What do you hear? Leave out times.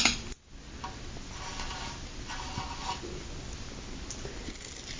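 Scratching and clicking of a hand tool picking at the surface of a canvas board.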